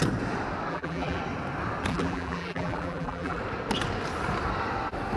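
Stunt scooter wheels rolling on the wooden ramps of an indoor skatepark, with sharp clacks of scooter decks and wheels striking the ramp three or four times.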